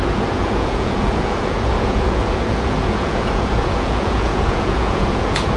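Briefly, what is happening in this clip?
Atlas metal lathe running with a copper hammer head spinning in its chuck as it is turned, a steady mechanical hum.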